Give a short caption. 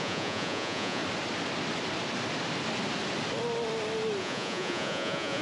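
Whitewater river running fast and loud over boulders in a steady rush.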